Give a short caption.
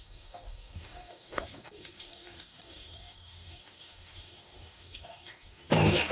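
Flour vadas deep-frying in a metal kadai: a steady sizzle of the oil.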